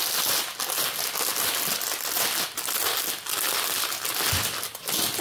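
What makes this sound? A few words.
plastic bag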